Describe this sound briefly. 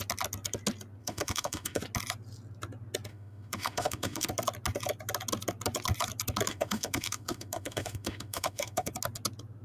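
Computer keyboard typing: quick runs of keystrokes as a sentence is typed.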